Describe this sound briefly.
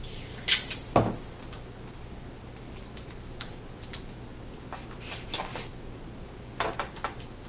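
Short clicks, taps and knocks of a metal picture frame, its glass and painter's tape being handled and pressed down on a table.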